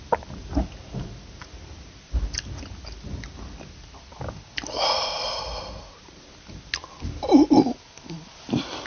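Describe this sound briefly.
Close, wet chewing of a mouthful of Spam and spicy instant noodles, with many small mouth clicks and smacks.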